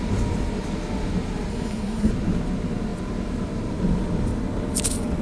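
Tram running between stops, heard from inside the car: a steady low rumble of wheels on rails and the drive, with a faint steady whine. A few short, sharp clicks or rattles come about five seconds in.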